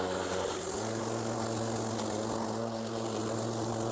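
Wild Badger Power 40V brushless cordless push mower running while cutting grass: a steady motor and blade hum over a high hiss, stepping up slightly in pitch about a second in.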